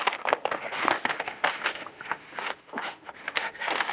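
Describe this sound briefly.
A large sheet of stiff brown paper being folded into an origami bird by hand: an irregular, continuous crinkling and rustling of creased paper.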